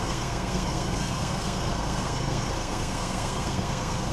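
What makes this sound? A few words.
engine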